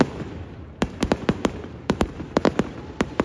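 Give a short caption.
Fireworks bursting in the sky: a fast string of sharp bangs.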